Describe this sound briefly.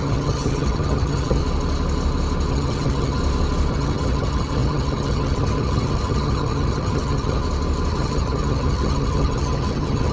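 Transbus Trident double-decker bus engine heard from inside the passenger saloon, idling steadily under a low rumble.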